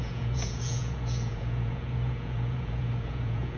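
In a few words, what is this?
hum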